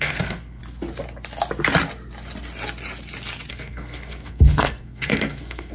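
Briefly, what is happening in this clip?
Close-up eating sounds of pizza and cheese sticks.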